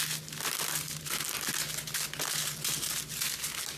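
Small plastic packs of square resin diamond-painting drills being handled and shuffled, crinkling in irregular bursts, loudest about a second in.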